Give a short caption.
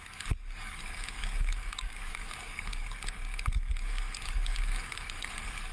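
Mountain bike descending a rough gravel and rock downhill trail at speed: continuous rush of wind over the helmet microphone and tyres rolling over loose gravel, with frequent sharp rattles and knocks from the bike over the rough ground.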